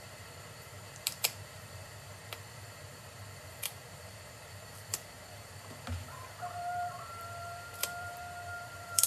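Hands picking and pulling apart a bunch of fresh dill on a plastic cutting board, with scattered faint clicks and rustles. About halfway through, a faint distant call is held on one steady pitch for about three seconds.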